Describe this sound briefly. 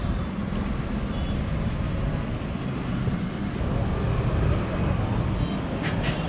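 Steady low rumble of motor vehicles running.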